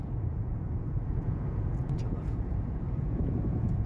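Steady low rumble of a car's cabin noise while it drives along a highway.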